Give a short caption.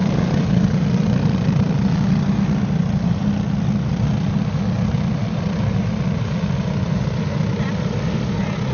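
A pack of go-kart engines droning together as the field rolls around the dirt oval at pace speed.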